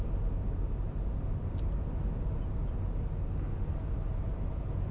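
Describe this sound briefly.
Steady low rumble of a Kenworth T680 semi truck's Paccar MX13 diesel engine and road noise, heard from inside the cab while cruising along a highway.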